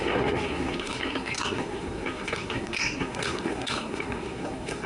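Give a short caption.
A person slurping thick wheat noodles and soup in several long, loud sucks.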